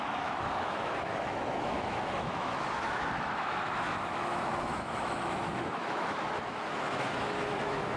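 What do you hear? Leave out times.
Motorway traffic passing below, lorries and cars.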